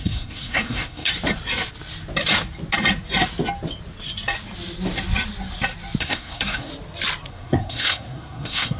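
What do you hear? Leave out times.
Metal hand trowel scraping and scooping through a heap of damp, gritty concrete mix in quick, irregular strokes.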